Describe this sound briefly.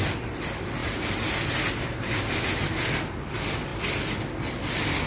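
Clear plastic packaging crinkling and rustling in the hands as it is peeled off a flexible gorilla tripod.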